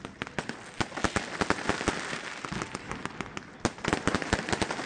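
Many amateur fireworks and firecrackers going off at once: a dense, irregular string of sharp bangs and crackles over a steady hiss, thickest about four seconds in.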